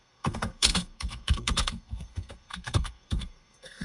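Typing on a computer keyboard: a quick, irregular run of keystroke clicks lasting about three seconds.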